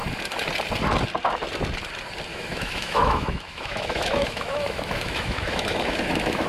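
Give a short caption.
Enduro dirt bike riding on a trail, its engine running under heavy wind buffeting on the microphone, with irregular low thumps throughout.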